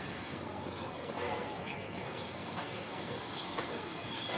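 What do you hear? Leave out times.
Small bird chirping.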